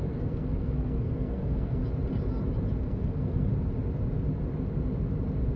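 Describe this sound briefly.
Steady low rumble of engine and tyre noise heard inside a car's cabin while it cruises at highway speed.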